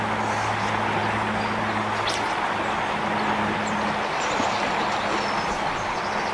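Steady outdoor background noise with a low hum underneath, and a few faint bird chirps about three and a half to four and a half seconds in.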